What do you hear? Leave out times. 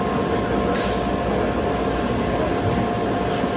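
HMT 3.0ECNC-MS all-electric multi-stack CNC tube bender running while its tube rotates in front of the cope-detection sensor, over steady hall noise with a constant two-note whine.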